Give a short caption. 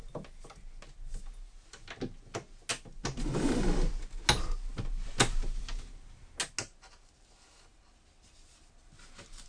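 Large manual guillotine paper cutter in use.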